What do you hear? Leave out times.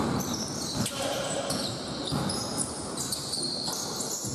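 A ball game on an indoor court: a ball bouncing on a hard floor and shoes squeaking, with players calling out in an echoing hall.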